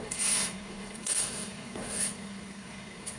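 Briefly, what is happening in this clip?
Hands handling a small plastic bait box and fishing tackle on a wooden table.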